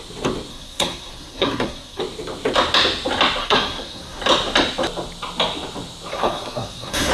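Metal spanners clinking and tapping on a fuel line fitting under a car as it is tightened: irregular light clicks and knocks.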